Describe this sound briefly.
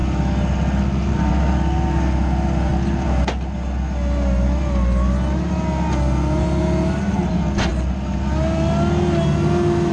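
Wacker Neuson 901S skid-steer loader's 50 kW diesel engine running hard, heard from inside the cab as the machine pushes a bucket of soil. Its note rises and falls with the load, and a few sharp knocks come through.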